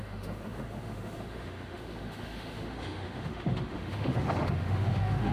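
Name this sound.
car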